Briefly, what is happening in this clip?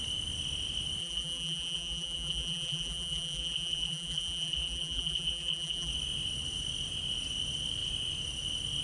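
Crickets chirping at night in a steady, unbroken trill.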